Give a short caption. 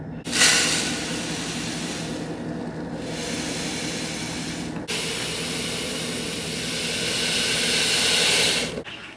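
Dry grits poured from a cardboard box into a clear plastic storage container.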